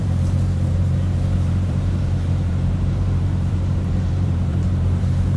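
Steady low background hum or rumble with no speech, with a couple of faint light clicks over it.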